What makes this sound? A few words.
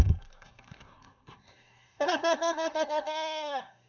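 laughter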